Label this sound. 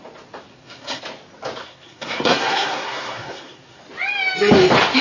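cat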